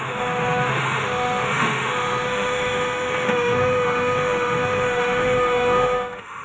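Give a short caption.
JCB 3DX backhoe loader's diesel engine running hard with a steady whine while the backhoe arm digs and loads rocks, with a few knocks along the way.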